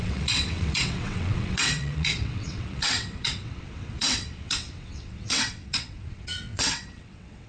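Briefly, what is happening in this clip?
Hammer striking the steel track rollers of a crawler harvester's undercarriage while they are being dismantled.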